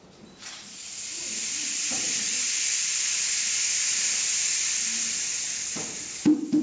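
Rain stick tipped upright, its filling trickling down in a long hiss that swells in over about a second and fades out. Near the end a hand drum comes in with about three sharp strikes.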